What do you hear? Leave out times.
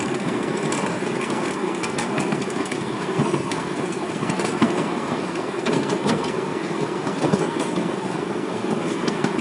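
Miniature railway train running along its track, heard from aboard a ride-on passenger car: a steady rumble of wheels on rail with irregular sharp clicks as the wheels pass over rail joints.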